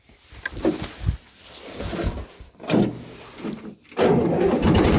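A few clunks and rattles of handling on the tractor, then about four seconds in the tractor's diesel engine starts suddenly and runs with a steady, rapid beat. It is being started to drive a freshly primed water pump.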